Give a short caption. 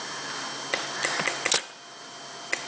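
Paintball markers firing.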